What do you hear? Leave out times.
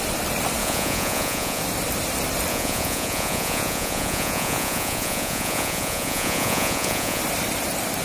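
Muddy floodwater rushing and churning over rocks in a swollen stream, a steady rushing noise.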